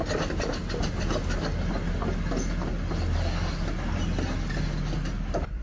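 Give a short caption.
Crawler excavators working: a Hyundai 290LC's diesel engine running with a steady low hum, while steel tracks and metal parts clank and rattle.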